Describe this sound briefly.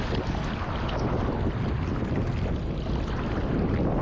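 Sea water sloshing and splashing against a bodyboard and its nose-mounted action camera as the rider paddles, with wind on the microphone.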